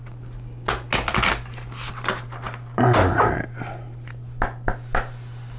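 A deck of tarot cards being shuffled by hand: bursts of flicking and riffling card edges about a second in and again around three seconds, then three sharp card snaps near the end. A steady low hum runs underneath.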